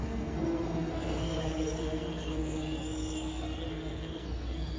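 Motor vehicle engine running steadily, with a low rumble and a thin high-pitched whine over it from about a second in.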